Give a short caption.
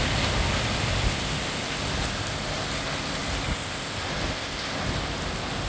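Hail mixed with heavy rain pelting a road, a steady dense hiss of falling ice and drops with a few louder hits here and there.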